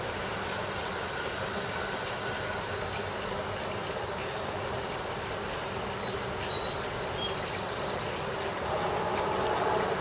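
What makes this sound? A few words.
background noise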